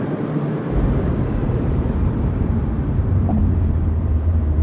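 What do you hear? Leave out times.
Cabin noise of a Renault Clio V 1.3 TCe turbo petrol car at a steady cruise of about 100 km/h: a steady hum of engine, tyres and wind.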